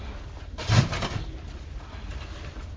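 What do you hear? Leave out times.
A small hand shovel digging soil out of a woven bulk bag and tipping it into terracotta pots: irregular scrapes, rustles and knocks.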